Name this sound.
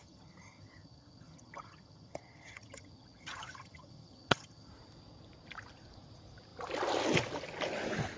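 water splashing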